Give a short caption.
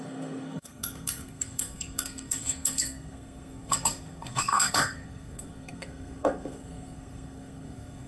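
Small glass bowls clinking and tapping against a stainless steel mixer-grinder jar and against each other as ingredients are tipped in and the empty bowls are stacked on a plate: a scattered string of short clinks and knocks.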